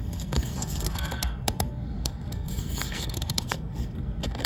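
Pokémon trading card being handled and slid into a card sleeve: faint scraping with scattered small clicks.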